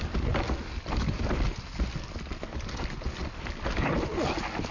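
Mountain bike riding over rough ground: a dense, irregular rattle and crunch of tyres and bike with many sharp knocks, over a continuous low rumble.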